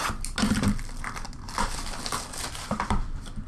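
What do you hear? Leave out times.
Plastic shrink wrap being torn and crinkled off a hockey card box, with irregular rustling, crackling and sharp clicks of the cardboard box and foil packs being handled.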